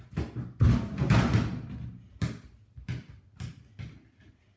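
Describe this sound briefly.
A ball bouncing on a hard floor indoors, with irregular thuds from a child running and jumping.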